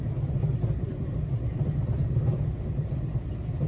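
Steady low rumble of a Taiwan Railway Tze-Chiang express train running, heard from inside the passenger car.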